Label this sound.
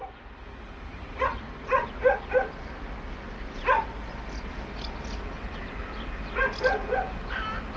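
animal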